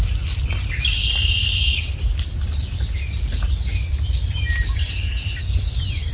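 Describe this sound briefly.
Outdoor garden ambience.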